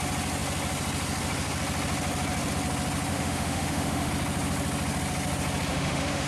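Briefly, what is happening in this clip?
Band sawmill running steadily, its blade cutting through a redwood log: a constant machine drone under the hiss of sawing.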